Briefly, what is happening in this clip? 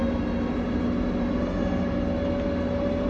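Bizon BS combine harvester's diesel engine and drive running steadily on the move, heard from inside the cab.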